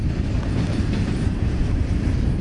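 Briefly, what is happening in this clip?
Union Pacific intermodal freight train rolling past, with a steady low rumble and wheels clicking over the rail joints.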